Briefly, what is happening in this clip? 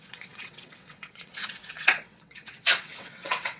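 Clear plastic wrapping crinkling and rustling as a lacrosse shaft is pulled out of it.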